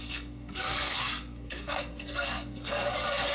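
Wire whisk scraping and stirring through diced vegetables and sprinkled flour in a cast-iron skillet, in quick repeated strokes about two or three a second. The flour is being whisked into the fat and vegetables to cook out its raw taste and thicken the filling.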